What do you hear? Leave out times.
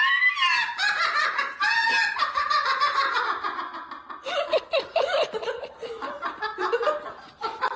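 A cockatoo mimicking human laughter: a run of loud, high-pitched laughs, repeated over and over.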